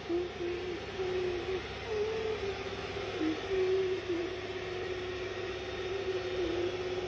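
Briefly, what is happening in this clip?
Electric kitchen mixer running steadily, its motor whirring, with a wavering hum riding over it.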